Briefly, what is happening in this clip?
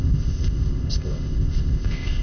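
Car cabin road noise, a steady low rumble.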